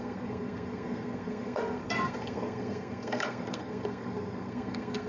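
Stainless steel mixing bowl and wire whisk clinking and knocking against a plastic food container while marinade is worked over chicken thighs: a few sharp knocks, the loudest about one and a half seconds in.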